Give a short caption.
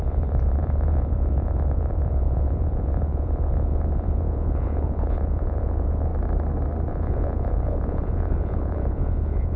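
Steady low drone of a car's engine and tyres on the road, heard from inside the moving car's cabin.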